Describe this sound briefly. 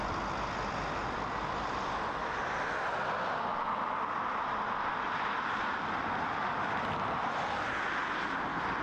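Twin turboprop engines and propellers of an ATR 72 airliner running steadily on final approach.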